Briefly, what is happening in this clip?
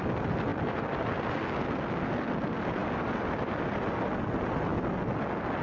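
Steady rushing wind noise from aircraft in flight, even throughout with no distinct engine tone or sudden sounds.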